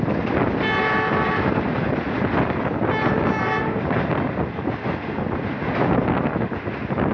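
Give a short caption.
A passenger train running on the rails with wind rushing past, heard from an open window of a moving coach.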